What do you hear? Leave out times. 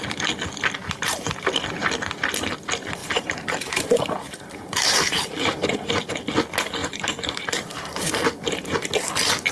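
Close-miked eating sounds: chewing and crunching mouthfuls, with many sharp clicks and scrapes of spoon and chopsticks against dishes.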